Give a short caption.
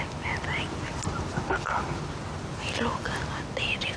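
Whispering, broken by sharp clicks.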